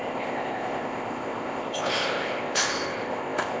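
Steady background noise of a large indoor exhibition hall, with a brief sharp hiss-like noise a little under three seconds in.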